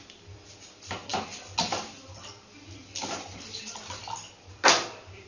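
Liquid splashing and sloshing in a drinking glass as it is stirred or swirled: four or five short watery splashes about a second apart, the loudest a little past four and a half seconds in.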